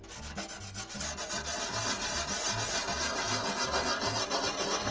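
A wetted sanding stone rubbed along the cut edges of a 3 mm glass pane, a steady gritty rasping that takes off the sharp edge of the freshly cut glass.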